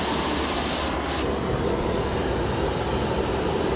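Hand-held gas torches burning with a steady rushing noise, with a brief sharper hiss about a second in.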